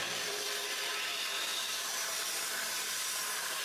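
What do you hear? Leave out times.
Homemade dowel-rounding machine running, its one-horsepower high-speed electric motor belt-driving a cutter head that shaves hard, dry mahogany sticks round as they are fed through. It makes a steady machine whir, and the cutting noise changes several times as sticks go into and come out of the cutter.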